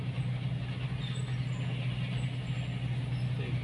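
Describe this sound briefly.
New Holland 8060 combine harvester's diesel engine running steadily as the machine drives along a road, a loud, even low drone, with motorcycle engines close by.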